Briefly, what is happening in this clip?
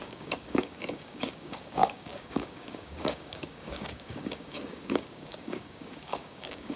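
Close-up mouth sounds of biting off and chewing pieces of a hard, dark grey, flaky chunk.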